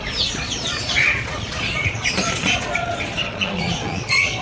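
Many small birds chirping over one another in quick, short calls, with a chicken clucking now and then; the chirping grows louder near the end.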